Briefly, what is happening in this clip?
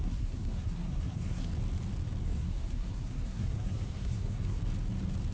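Car cabin road noise while driving on a wet road: a steady low rumble of engine and tyres with an even hiss from the tyres on wet pavement.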